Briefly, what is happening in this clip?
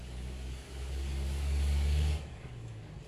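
A motor vehicle's engine running close by.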